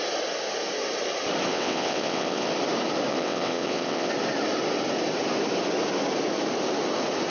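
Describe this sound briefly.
Steady rushing outdoor ambience of a crowded beach, with no single clear source.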